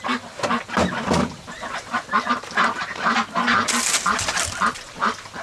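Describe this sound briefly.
A flock of domestic ducks quacking.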